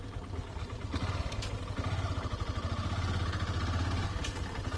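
Motorcycle engine running at low speed while riding a muddy dirt track, a steady low pulsing drone, with a few sharp knocks over it.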